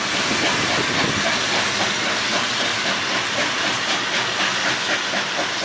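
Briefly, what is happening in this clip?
Steam locomotive pulling away from a stand.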